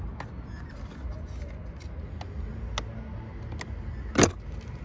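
Scattered small plastic clicks and rattles from a car door trim panel and its mirror switch connector being handled, with one sharp, louder click a little past halfway. A low rumble runs underneath.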